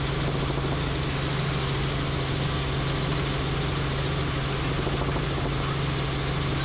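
Helicopter in flight: steady rotor and engine noise with a strong low hum, unchanging throughout.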